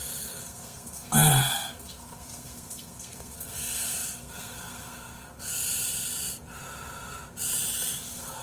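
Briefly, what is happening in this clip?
A person eating spicy instant stir-fried noodles: a series of short slurps and sharp breaths through the mouth.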